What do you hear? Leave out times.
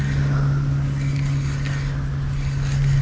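Spinning reel being cranked steadily, a continuous whirring hum, as a small hooked tailor is wound in.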